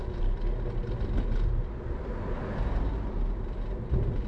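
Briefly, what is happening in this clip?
Steady wind and road rumble from a bicycle-mounted action camera while riding along a paved street.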